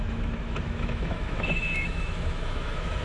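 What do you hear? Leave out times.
Steady low rumble of a car's engine and tyres heard from inside the cabin while driving on a wet, flooded road.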